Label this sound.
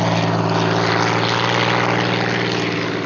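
aircraft engine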